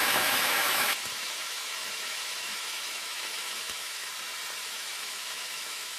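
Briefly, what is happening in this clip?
Bottle gourd greens sizzling loudly as they hit hot soybean oil in an iron wok.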